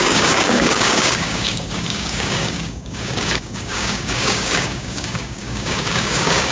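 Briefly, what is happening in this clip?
A cardboard parcel being unboxed by hand: packaging crinkling and tearing in short, irregular bursts.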